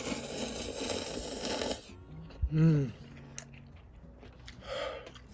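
A person slurping instant ramen noodles in a long noisy draw lasting about two seconds. Just after halfway comes a short, arching vocal sound, the loudest moment, and near the end a second, shorter slurp.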